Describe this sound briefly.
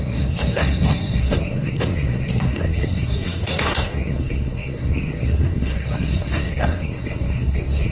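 Hands and a small hand tool working potting soil in a plastic pot: scattered light scrapes and clicks.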